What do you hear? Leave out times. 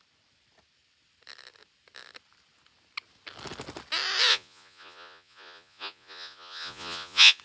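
A flock of red-breasted parakeets calling with harsh screeches.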